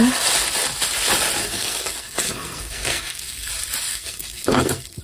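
Plastic bubble wrap crinkling and rustling as it is pulled open by hand, fading toward the end, with one brief louder sound near the end.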